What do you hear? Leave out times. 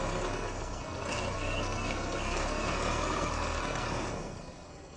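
Belarus front-loader tractor's diesel engine working under load as it climbs a muddy slope.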